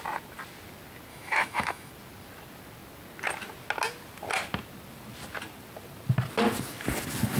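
Handling noise from a phone held in the hand: a few faint, separate clicks and taps, then rustling and low thumps in the last couple of seconds as the phone is moved.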